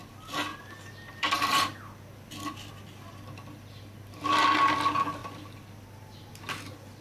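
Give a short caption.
Plastic toy vehicles handled on a tile floor: scattered clicks and knocks, with two short rushing scrapes.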